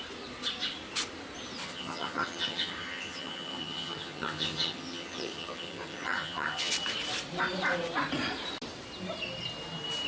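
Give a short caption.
Birds calling and chirping.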